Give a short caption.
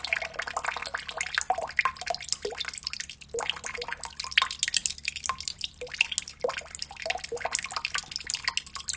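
Water drops falling from overhanging foliage into a pond, each landing with a sharp plink or plop.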